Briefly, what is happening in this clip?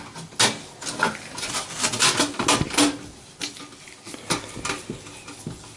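Phillips screwdriver backing out the rear system fan screws from the sheet-metal chassis of an HP Pro 3500 computer case: irregular metallic clicks and short scrapes.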